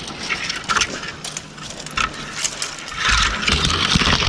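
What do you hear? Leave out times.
Leaves and twigs rustling, crackling and snapping as an arborist climbs and works among oak branches, with scattered knocks.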